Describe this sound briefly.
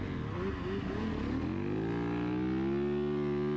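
Snowbike engine (a dirt bike on a Timbersled track kit) revving up and down over and over as it is throttled through tight trees in deep snow.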